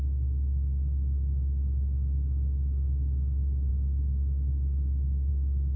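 Steady low engine drone inside an airliner's cabin in flight.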